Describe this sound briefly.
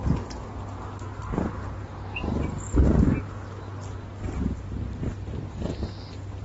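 Birds feeding at a seed tray: faint pecking and clicking on sunflower seeds, soft thumps and wing flutters as Eurasian bullfinches come and go, and a few short, high chirps. All of it is quiet.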